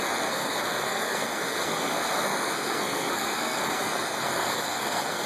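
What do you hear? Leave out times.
Mountain stream rushing over boulders and small cascades: a steady, even rush of water with no breaks.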